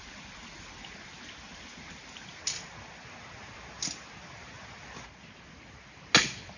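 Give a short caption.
An axe chopping branches on the ground: a few light knocks.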